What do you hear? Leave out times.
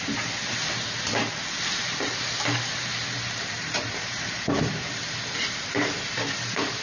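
Shrimp sizzling as they sauté in fish sauce in a hot pan.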